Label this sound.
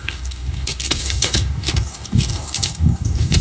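rooster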